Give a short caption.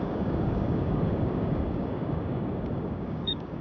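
Handheld metal-detecting pinpointer beeping high-pitched in short bursts, with one longer tone, as it is worked through the sand onto a coin. A steady rush of beach wind and surf runs underneath.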